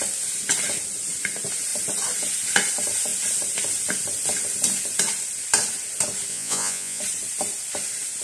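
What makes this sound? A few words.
stir-frying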